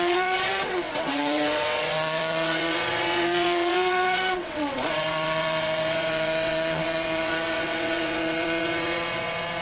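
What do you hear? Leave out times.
Naturally aspirated Ford-Cosworth GAA V6 of a Ford Capri RS 3100 touring car at racing speed, heard from inside the cockpit. It starts high and steady, drops through several downshifts with throttle blips under braking, pulls at low revs through a slow corner.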